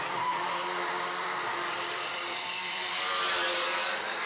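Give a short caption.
Saloon-bodied race cars lapping an oval short track: several engines revving and running as the cars pass, rising and falling with each pass, with tyre squeal at times.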